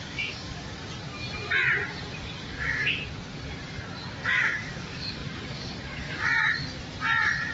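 Crows cawing faintly, about five short harsh calls spaced a second or two apart, with a sharp click near the end.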